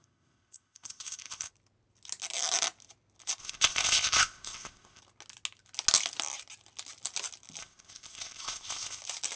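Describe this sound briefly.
Protective plastic film being peeled off a new CNC-cut guitar pickguard, crackling and tearing in irregular bursts.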